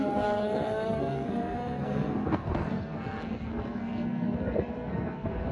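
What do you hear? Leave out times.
Honda VTEC car engine revving under acceleration on a race track.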